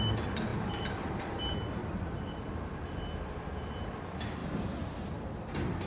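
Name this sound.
overhead crane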